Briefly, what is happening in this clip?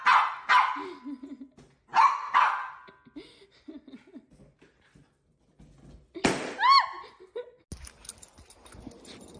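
Small dog barking in short runs of two to four sharp barks.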